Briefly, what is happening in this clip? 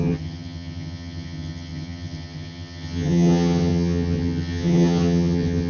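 Exhaust of a 2014 VW Golf GTD's 2.0-litre, 184 PS turbodiesel four-cylinder, idling and blipped through three sets of quick revs with idle between. The first two sets come with the engine sound module switched on, the last with it switched off.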